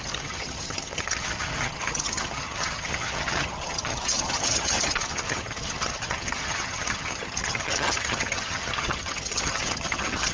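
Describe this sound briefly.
Mountain bike descending a rocky dirt trail at speed: continuous crunch and rattle of tyres over loose stones and gravel, with frequent sharp knocks and clatter as the bike hits rocks.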